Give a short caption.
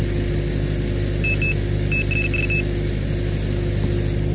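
Farm irrigation pump's engine running steadily with a constant low drone.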